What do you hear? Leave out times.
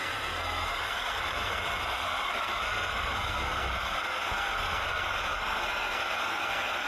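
Steady rushing hiss of water streaming past an underwater GoPro housing on a towed scallop dredge.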